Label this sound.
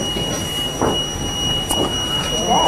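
tone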